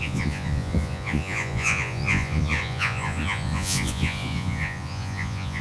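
Small birds chirping in the background: a quick, continuous run of short falling chirps, several a second, over a low steady rumble.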